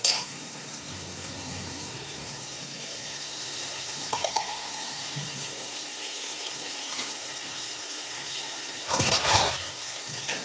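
Chicken masala sizzling steadily in an aluminium pot, with a steel spoon stirring and clinking against the pot. A louder burst of clattering comes near the end.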